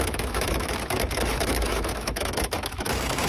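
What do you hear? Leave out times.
Rain on a Jeep Wrangler, heard from inside the cabin.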